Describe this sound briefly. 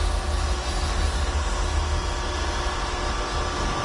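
Steady hum of a CNC mill standing powered up.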